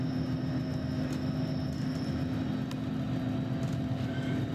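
Interior of a Roslagsbanan X10p electric multiple unit under way: a steady low rumble from the wheels and running gear with a steady hum, and a faint high whine that fades out about halfway through.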